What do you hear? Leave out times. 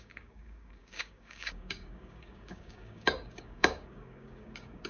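Kitchen prep sounds: a metal spoon clinking and tapping against a glass jug and bowl while ingredients are mixed and eggs are beaten.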